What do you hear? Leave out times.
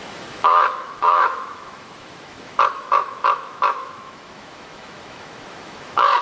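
Harsh, crow-like bird calls over a steady hiss.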